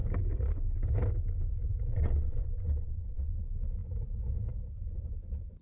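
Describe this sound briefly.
Ford F250 Super Duty's gasoline V10 engine revving up and running hard under acceleration, heard from inside the cab.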